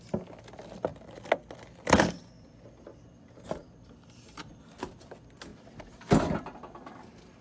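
A series of clicks and knocks from the refrigerator's doors and drawers being handled and opened, with two louder thuds, about one and a half seconds in and about six seconds in.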